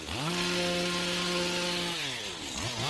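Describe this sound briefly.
Stihl FS85 two-stroke trimmer engine driving a hedge trimmer attachment.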